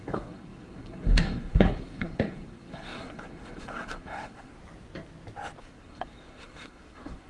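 Interior door being opened quietly by hand: a few sharp clicks and knocks from the handle and latch between about one and two seconds in, then soft rustling and small taps.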